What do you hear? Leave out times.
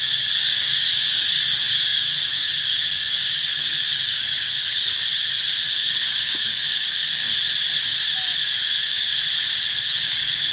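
Steady chorus of insects, a continuous high-pitched drone that holds level throughout.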